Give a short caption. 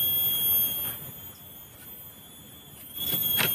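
Thin wooden sticks clicking and knocking against the poles as they are woven into a shelter wall, a few sharp knocks standing out, over a steady high-pitched insect drone.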